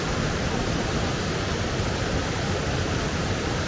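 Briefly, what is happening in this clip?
Rain-swollen mountain river rushing loudly over rocks and small falls in high water.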